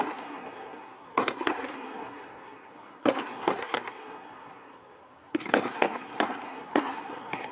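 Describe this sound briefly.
Fireworks display: a string of sharp bangs from shells launching and bursting, each trailing off in an echo.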